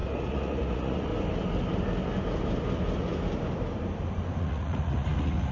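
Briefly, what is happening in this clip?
Diesel locomotives rolling past: first an RJ Corman GP10 switcher moving slowly.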